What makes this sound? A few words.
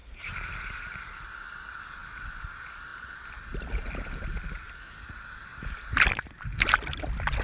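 scuba bubbles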